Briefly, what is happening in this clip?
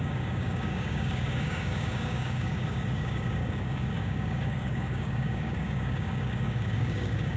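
Engine of a road vehicle running steadily while travelling along a road.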